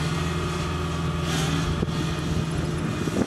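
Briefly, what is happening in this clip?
Kubota DC-70 combine harvester's diesel engine running steadily as the machine travels on its rubber tracks, with a few light knocks and rattles from the machinery.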